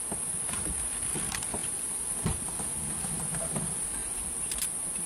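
Steady, high-pitched drone of insects calling in the roadside forest, with a few faint ticks and one short knock about two seconds in.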